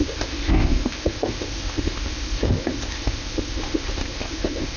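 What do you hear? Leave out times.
Small waves lapping and slapping irregularly against the hull of an anchored jet ski, over a steady low wind rumble.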